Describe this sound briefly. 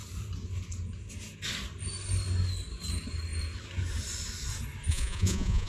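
Close-miked chewing of crisp raw green mango, with short crunches over a low mouth rumble.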